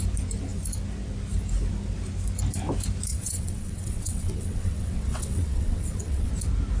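Double-pointed knitting needles clicking and tapping lightly and irregularly against each other as stitches are worked in one-by-one rib, over a low steady hum.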